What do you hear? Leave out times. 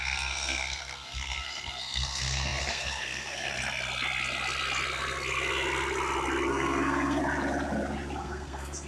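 Tractor engine running steadily under load while its disc harrow cuts through dry soil with a broad rushing, hissing noise.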